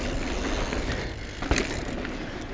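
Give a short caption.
Electric mountain bike ridden fast down a dirt trail: continuous rolling noise of knobby tyres on dirt and stones, with the bike rattling over bumps.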